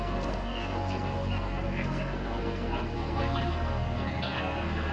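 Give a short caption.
Drag-racing motorcycle engine running at a steady fast idle, its pitch shifting slightly a few times.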